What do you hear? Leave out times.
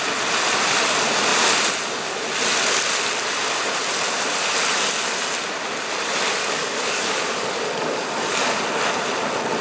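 Boiling hot-spring vent: water churning and splashing vigorously at the surface, a steady rushing, sloshing noise.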